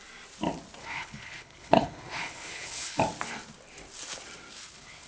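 Pig grunting in short, sudden grunts about every second and a quarter, with a rustle of straw around the middle.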